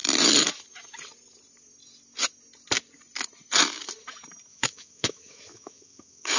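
Bamboo and undergrowth crunching and tearing in about ten short, irregular cracks and rips, one longer near the start and another near the end.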